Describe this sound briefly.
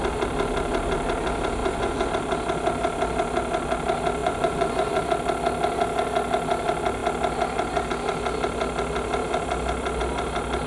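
Small electric motor of a rotating display turntable running steadily, a hum with a regular pulse, as it slowly turns the toy engine around.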